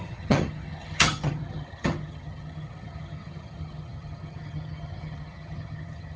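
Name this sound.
knocks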